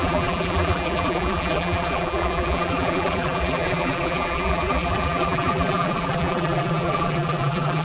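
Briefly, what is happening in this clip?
Single-engine light aircraft's piston engine and propeller running steadily in flight, heard from inside the cabin, with a constant hiss of air rushing past the airframe.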